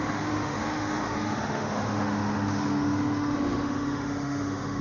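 Engine of a red vintage vehicle running steadily as it drives slowly past close by, a loud, even engine note.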